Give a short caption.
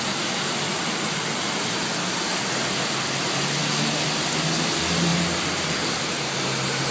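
Steady hiss of rain falling at night.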